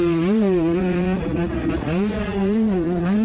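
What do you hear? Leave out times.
125cc-class motocross bike's engine racing under hard throttle.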